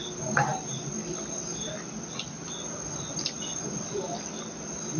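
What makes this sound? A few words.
cricket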